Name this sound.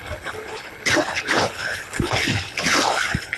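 spatula stirring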